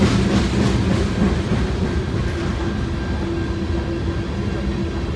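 Covered hopper cars of a freight grain train rolling past on steel rails: a steady rumble of wheels with a low hum, and quick clicks of wheels over rail joints in the first second and a half.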